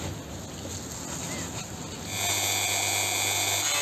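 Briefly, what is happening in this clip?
A few light clicks of rusty knife parts being handled.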